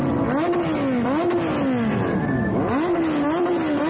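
Motorcycle engine revved in a string of quick throttle blips, each a sharp rise in pitch that sinks back, coming faster near the end.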